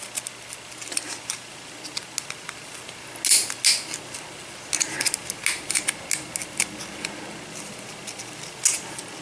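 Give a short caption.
A metal lock pick and tools working in a picked pin-tumbler lock cylinder: scattered small metallic clicks and scratchy scrapes, irregular.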